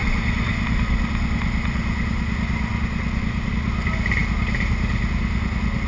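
ATV engines idling, a steady low rumble.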